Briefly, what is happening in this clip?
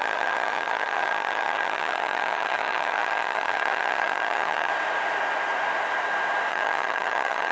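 Steady turbine whine with a constant rushing hiss from a Boeing 737-800 standing on the apron, two steady pitched tones held over the noise.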